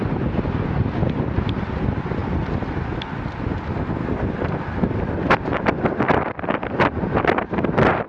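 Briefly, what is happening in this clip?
Wind buffeting the microphone of a camera riding on a moving road bike, over steady tyre and road noise from the group of bicycles.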